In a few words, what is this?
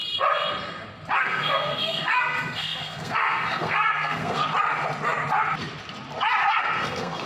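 dog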